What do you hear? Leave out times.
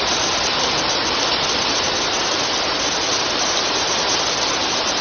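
Steady rain: an even, unbroken hiss with no distinct drops and no change in level.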